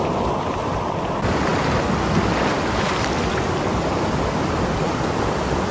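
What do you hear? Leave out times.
Shallow spring-fed creek water rushing over rocks close to the microphone, a steady rush.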